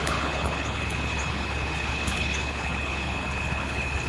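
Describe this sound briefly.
Small songbirds giving short, very high chirps, scattered irregularly.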